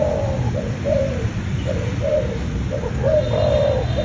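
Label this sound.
dove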